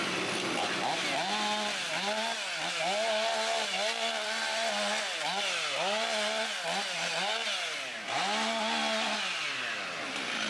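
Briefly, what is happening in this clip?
Chainsaw cutting through felled tree trunks.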